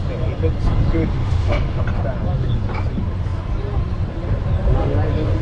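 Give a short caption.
Low, steady rumble of an open-sided passenger shuttle cart rolling along.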